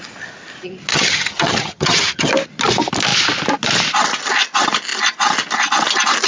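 Dry sticks cracking and snapping as firewood is broken, a rapid run of sharp cracks starting about half a second in. Near the end they give way to quick, repeated scraping strokes at the fire pit as the fire is lit.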